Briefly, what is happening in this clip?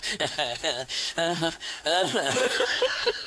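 A person laughing hard in many short, rapid bursts.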